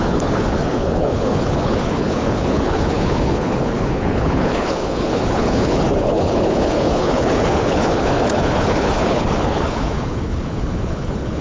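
Ocean surf breaking and washing up the beach, a loud steady rush that swells in the middle, with wind buffeting the microphone.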